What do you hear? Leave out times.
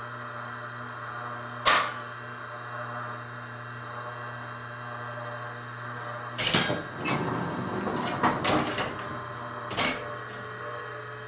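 Cylinder proof press being worked to pull a print, over a steady electric hum.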